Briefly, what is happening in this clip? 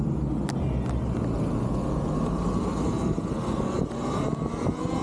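Traffic noise at a stop.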